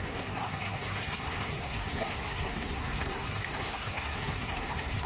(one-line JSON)
{"title": "Shirokanedai, Minato-ku, Tōkyō-to, Japonia - Rain Drain", "date": "2015-02-15 14:50:00", "description": "Rainwater hitting the drain after an all night's rain.", "latitude": "35.64", "longitude": "139.73", "altitude": "30", "timezone": "Asia/Tokyo"}